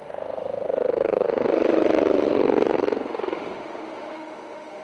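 A formation of HAL Dhruv helicopters flying past in a display: the rotor noise swells from about half a second in, is loudest around two to three seconds with a rapid pulsing beat, then fades away.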